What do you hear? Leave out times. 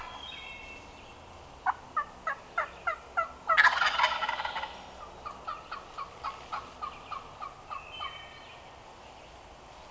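Wild turkeys calling.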